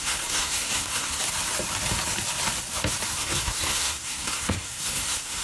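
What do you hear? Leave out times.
A hand in a plastic glove mixing cubed daikon radish with its chili seasoning in a bowl: a steady wet rustling and crackling of glove and radish cubes, with a few sharp clicks.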